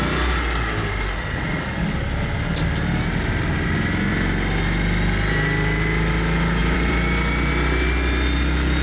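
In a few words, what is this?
car engine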